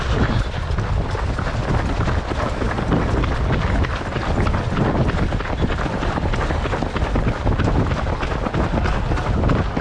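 Wind rumbling on the microphone of a camera carried by a running runner, over the footsteps of many runners around it.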